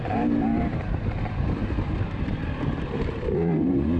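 KTM 300 XC two-stroke dirt bike engine riding on and off the throttle. Revs are held briefly near the start, the sound is rougher with no clear pitch through the middle, and the pitch rises again near the end as the throttle opens.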